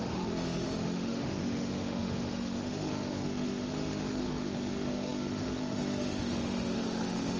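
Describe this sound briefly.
Engine of a small outrigger fishing banca running steadily under way, over the rush of spray and wind.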